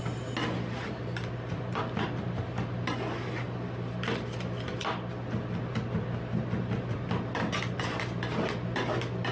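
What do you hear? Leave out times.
Metal spatulas chopping, tapping and scraping on a steel rolled-ice-cream cold plate as chocolate is chopped into the freezing cream base and the mixture is scraped together. Rapid, irregular metal clicks and scrapes over a steady low hum.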